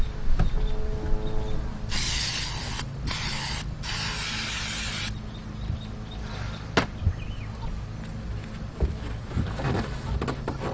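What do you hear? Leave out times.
A brief squeaky rub.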